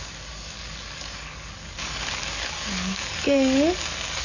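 Julienned potatoes sizzling as they are stir-fried in an oiled pan, the sizzle growing louder about halfway through.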